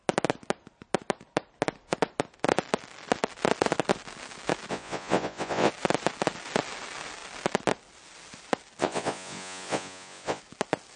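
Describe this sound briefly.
Aerial fireworks display.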